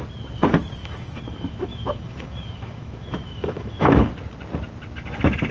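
A replacement headlamp assembly knocking and bumping against the car's front end as it is worked into its opening, with one loud thunk about four seconds in. Faint chirps repeat in the background.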